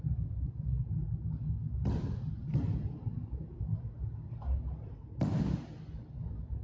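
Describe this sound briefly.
Aikido throws landing on the dojo mat: three sharp slaps of body and hands striking the mat.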